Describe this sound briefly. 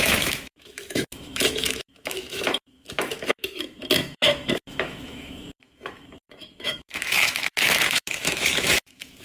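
Individually wrapped candies being handled and dropped into glass jars: plastic wrappers crinkling and rustling, with irregular clinks of candy and metal screw lids against the glass.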